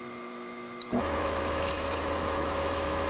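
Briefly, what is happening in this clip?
Milling machine running with a boring head taking light passes inside the bore of a sand-cast carburettor scoop: a steady motor hum with a constant tone.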